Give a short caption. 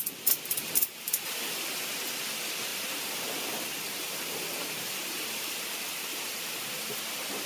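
Steady rain falling, an even hiss throughout.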